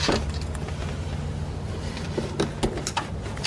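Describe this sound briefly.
Handling and plugging in the ABS wheel sensor's plastic wiring connector: a run of sharp clicks and knocks with rustling, over a steady low hum.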